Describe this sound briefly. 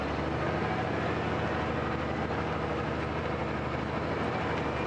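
Caterpillar C13 ACERT inline-six diesel of a NABI 416.15 transit bus idling steadily while the bus stands at a stop.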